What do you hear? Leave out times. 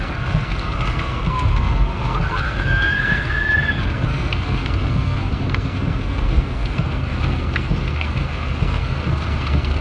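Heavy rain and tyres hissing through water on the road, heard inside a moving car's cabin over a steady low road and engine rumble.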